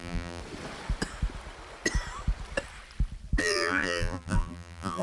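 A man coughing hard, loudest about three and a half seconds in, with a shorter cough earlier, over a wash of sea sound and many low, dull thuds.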